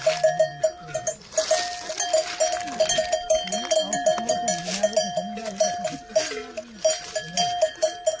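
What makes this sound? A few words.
cowbell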